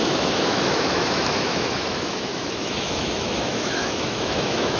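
Surf washing steadily onto the shore, a constant rushing noise with no distinct breaks.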